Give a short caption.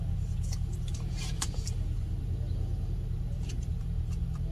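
Steady low hum of a car running at idle, heard inside the cabin, with a few faint clicks of a plastic candy tray being handled.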